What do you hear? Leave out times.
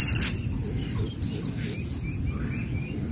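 Birds calling in repeated short trills.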